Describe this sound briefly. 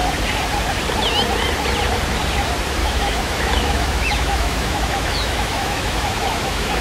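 Outdoor bush ambience.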